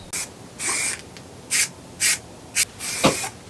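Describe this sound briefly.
Hand-sanding a bicycle frame tube with 220-grit sandpaper, in quick back-and-forth rubbing strokes.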